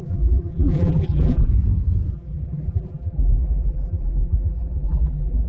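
Car driving slowly, heard from inside the cabin: a steady low rumble of road and engine noise, with a brief louder rushing sound about a second in.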